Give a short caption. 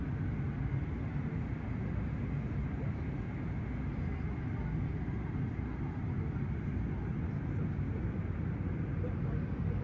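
Steady cabin noise of an airliner in cruise: engine and airflow noise heard from inside the cabin.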